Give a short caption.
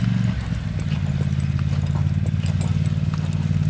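Horse trotting on soft arena dirt: hoofbeats clip-clopping, over a steady low rumble.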